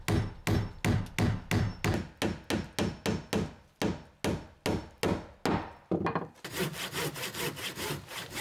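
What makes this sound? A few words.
hand saw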